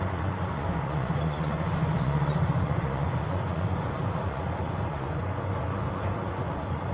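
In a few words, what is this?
machine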